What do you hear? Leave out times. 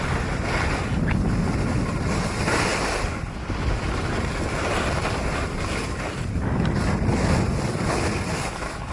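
Wind rushing over the microphone of a skier moving downhill, swelling and easing in loudness, with skis sliding over the snow underneath.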